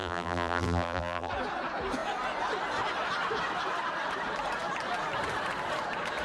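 Many people laughing together, a dense, steady wash of laughter that swells up within the first half second.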